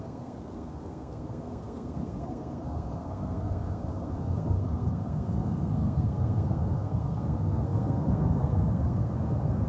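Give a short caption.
Boeing 757's jet engines, a low rumble growing louder as the aircraft draws near.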